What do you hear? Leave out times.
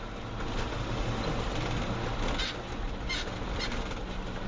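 Heavy truck crane's Nissan Diesel PF6TB diesel engine running under way, heard from inside the closed cab, its note shifting with throttle and gear changes over steady road noise.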